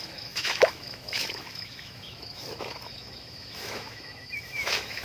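Footsteps squelching and scuffing through wet grass and mud, a few irregular steps with a short sharper sound about a second in. A steady high drone of crickets and insects runs underneath.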